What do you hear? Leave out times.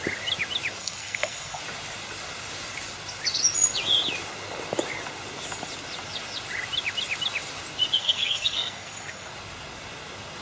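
Songbirds singing in scattered short, high chirping phrases.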